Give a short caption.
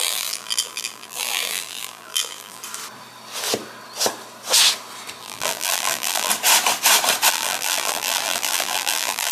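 A kitchen knife cutting into a large zucchini on a wooden cutting board.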